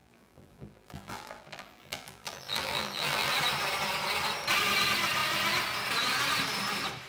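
Cordless drill/driver driving the mounting screws through an EV charger's back housing into the wall, running steadily in two back-to-back runs from about two seconds in. A few light clicks of handling come before it.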